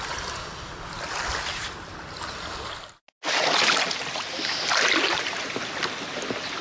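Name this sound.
water splashing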